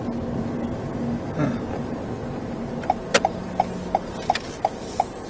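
Car turn-signal indicator ticking evenly, about three ticks a second, starting about three seconds in, with a single sharper click as it begins. Underneath runs the steady hum of the car cabin on the move.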